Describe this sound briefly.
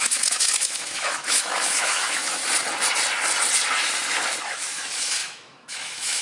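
Solid-fuel rocket motor of a small 3D-printed model hydroplane burning with a harsh, crackling hiss.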